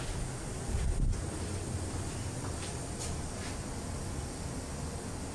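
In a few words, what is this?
handling noise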